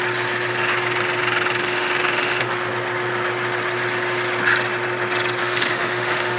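Drill press running steadily with a 15/64-inch bit cutting through Kydex plastic, the bit grabbing a little as it cuts. The steady motor hum shows the bit spinning at a lower speed than would best stop it grabbing.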